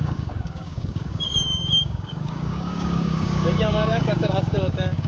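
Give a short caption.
A motor vehicle engine running with a steady low drone, under indistinct voices.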